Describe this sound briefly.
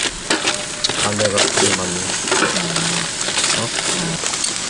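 Lamb chops sizzling on aluminium foil over a grill.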